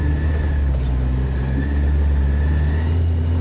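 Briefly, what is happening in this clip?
A 4x4's engine heard from inside the cab, working at low speed off-road, its note stepping up and down as the throttle is worked. A thin high whine runs over it for much of the time.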